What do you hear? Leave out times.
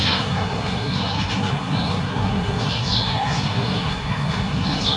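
Zebra finches calling.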